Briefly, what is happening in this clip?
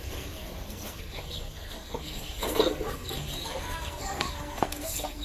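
Chickens clucking faintly.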